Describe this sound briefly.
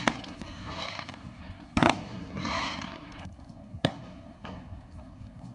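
Aerial fireworks going off: a series of sharp bangs.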